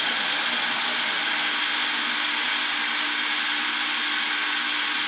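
Electric food processor running steadily, its blade chopping cooked beef into coarse mince; a loud, even motor whine with a low steady hum.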